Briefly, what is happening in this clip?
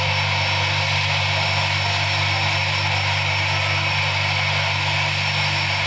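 Steady engine noise from a jet airliner at the gate with a pushback tug hitched to its nose gear.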